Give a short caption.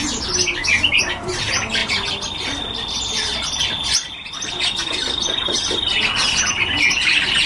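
A room of many caged songbirds chirping and calling together.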